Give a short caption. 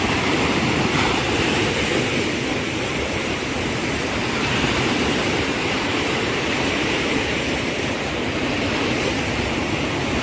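Sea surf washing up a sandy beach.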